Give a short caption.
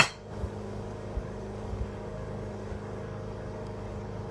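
A metal bar knocking against the wooden pegs and posts of a backyard ninja course.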